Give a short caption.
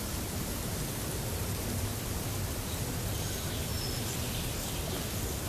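Steady rustling hiss of a wood-ant mound: thousands of ants crawling over its dry needles and twigs.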